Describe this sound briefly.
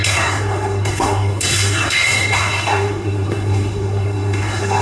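Steel ladle scraping and clinking against a stainless steel kadai while a watery tomato-onion masala is stirred: a handful of sharp clinks and scrapes over a steady low hum.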